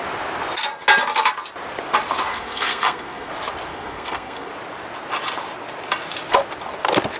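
Cloth stove bag packed into a thin metal Firebox fire pan tin and the lid closed: scattered light metallic clicks and clinks, with the sharpest clicks near the end as the lid is pressed shut.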